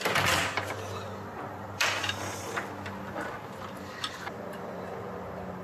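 Handling noises at a wooden door while a smart lock's outside keypad is fitted: a brief scuffle, a sharp knock about two seconds in, then a few light clicks.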